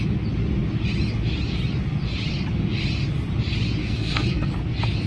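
Steady low outdoor rumble with faint high chirping that comes back about every half second, and a light paper rustle-click of a picture-book page being turned about four seconds in.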